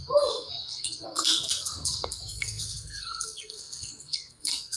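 Birds chirping in short, sharp calls over a steady high hiss.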